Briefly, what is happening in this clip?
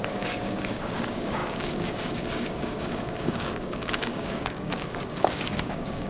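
A steady hum with scattered clicks and knocks throughout, a few of them sharper.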